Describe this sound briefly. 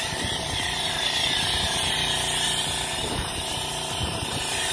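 Pressure washer running steadily while its foam cannon sprays snow foam onto a car.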